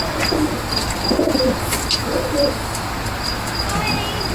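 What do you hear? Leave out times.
Kamangar domestic pigeons cooing again and again in low calls.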